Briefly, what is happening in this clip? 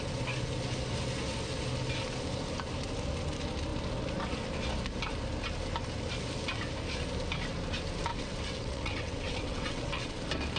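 Fried rice sizzling in a hot wok while a metal ladle scrapes and clacks against the pan in frequent short strokes.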